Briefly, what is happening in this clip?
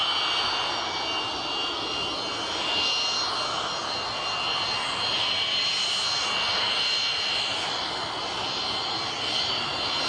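A-4 Skyhawk's Pratt & Whitney J52 turbojet whining with several high steady tones as the jet taxis.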